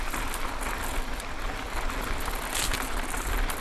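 Mountain bike rolling fast over a dirt trail: steady wind rush on the microphone over a low rumble of tyres on the ground, with the bike rattling and clicking over bumps throughout.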